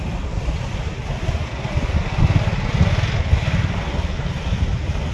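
Low rumble of vehicle engines in heavy traffic, with wind buffeting the microphone as the camera moves slowly past the queued trucks and cars.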